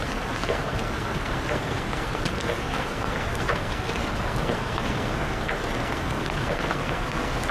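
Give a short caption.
Steady rain: an even hiss with scattered light drop ticks.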